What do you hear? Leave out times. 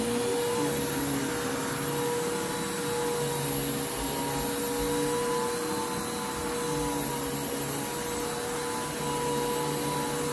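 Bissell Lift-Off Revolution Turbo upright vacuum cleaner running on carpet, a steady motor whine with a rush of airflow.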